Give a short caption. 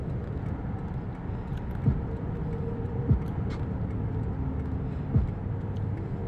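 Steady low road rumble of a car's engine and tyres, heard from inside the cabin while driving.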